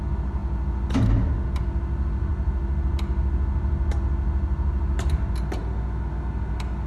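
Switchgear on a generator transfer test stand: a loud contactor clunk about a second in as the mains breaker opens, then a few light relay clicks and a cluster of clicks around five seconds in as the generator breaker closes. A steady low hum runs underneath.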